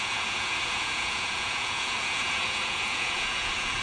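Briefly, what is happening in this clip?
Steady, even hiss of a gas burner firing a small drum kiln.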